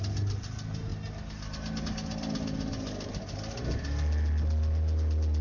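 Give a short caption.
Small fishing boat at sea: a motor runs under a busy wash of wind and water noise.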